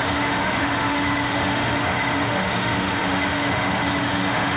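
Harrison Alpha 400T CNC lathe running with its spindle turning aluminium bar in a three-jaw chuck while the tool takes a cut under automatic feed: a steady machine hum with a constant high tone above it.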